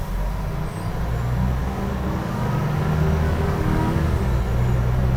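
Scania L94IB bus engine heard from inside the passenger cabin. It pulls the bus along, and its note builds and strengthens about half a second in, then holds steady.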